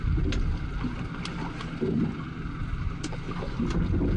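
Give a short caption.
Boat at sea drifting: irregular low buffeting of wind on the microphone and water against the hull, with scattered small clicks and knocks.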